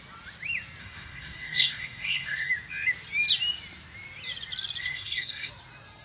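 A songbird singing: three sharp, high notes that sweep downward, about two seconds apart, with warbled gliding notes between them and a rapid trill about halfway through.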